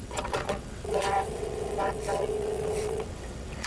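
Apple IIGS 3.5-inch floppy disk drive taking in a disk with a few quick clicks, then spinning up and reading it. It gives a steady pitched hum that shifts a little in pitch partway through and stops after about two seconds, followed by one more click near the end.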